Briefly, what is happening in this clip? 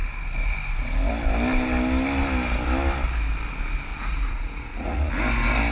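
KTM 300 two-stroke dirt bike engine revving up and falling back again and again as the bike is ridden hard along a woods trail, over a heavy low rumble.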